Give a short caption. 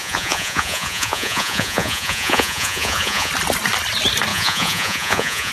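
Running water of a mountain stream, a steady hiss, with scattered light clicks and knocks over it.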